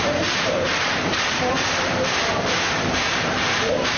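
Steam hissing from a C11 steam locomotive, pulsing evenly about twice a second.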